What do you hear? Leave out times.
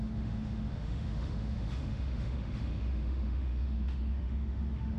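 Diesel locomotives passing, engines running with a loud, deep steady drone.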